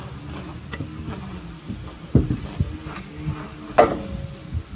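A few knocks and bumps against the wooden concrete form boards, the loudest about four seconds in with a short ring after it, over a steady low hum.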